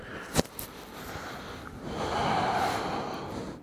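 A person breathing out heavily in one long, noisy exhale past the middle, catching breath while resting after a strenuous exercise set; a short sharp click about half a second in.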